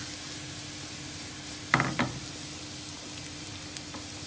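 Minced garlic and chili frying gently in oil, a steady soft sizzle with fine popping as the garlic starts to cook over a lowered flame. About two seconds in, two quick knocks.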